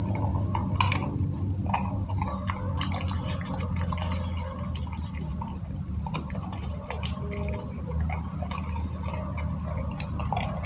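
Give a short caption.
Crickets chirring in a steady high band throughout, with faint scattered clicks of a pit bull puppy chewing and licking raw food.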